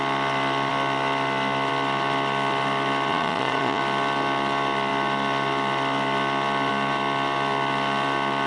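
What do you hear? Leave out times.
Storm T3.5 outboard motor running at a steady speed, driving a small boat under way, with an even hum that does not change.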